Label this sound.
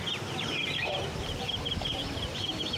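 chirping animal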